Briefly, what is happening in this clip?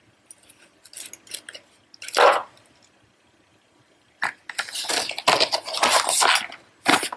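Close handling of a cardboard jewelry presentation box and a metal cage pendant.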